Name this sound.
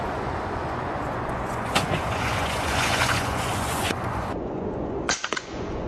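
outdoor ambience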